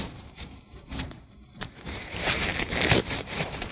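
Nitrile exam gloves being pulled onto the hands: light rustling and stretching of the glove material, dipping quieter about a second in and picking up again in the second half.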